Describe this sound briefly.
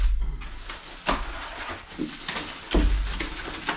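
Unpacking noises: cardboard boxes and polystyrene packing handled and pulled apart, rustling and scraping, with several knocks and thumps as a boxed battery is lifted out.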